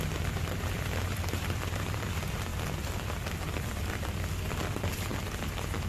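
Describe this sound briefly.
Light rain falling steadily on wet paving and foliage, an even hiss with scattered sharp taps, over a low steady hum.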